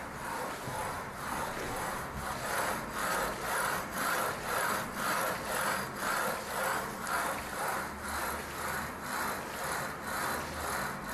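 Wave energy converter prototype's float mechanism working as it rides the waves: its rods slide up and down through their guides with an even, sawing-like rubbing of about two strokes a second, which grows louder about two to three seconds in.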